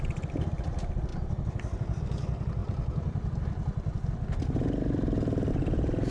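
Honda Pop 110i's single-cylinder four-stroke engine, fitted with a tin aftermarket exhaust, running steadily at low revs while riding, then growing louder as the throttle opens about four and a half seconds in. A brief hiss comes near the end.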